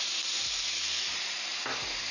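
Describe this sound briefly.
Strips of marinated beef sizzling in smoking-hot sunflower oil in a frying pan, a steady loud sizzle as the meat hits the pan.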